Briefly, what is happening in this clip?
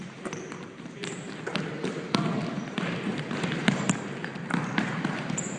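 Basketballs bouncing and players' feet running on a gymnasium's hardwood floor, with voices in the background.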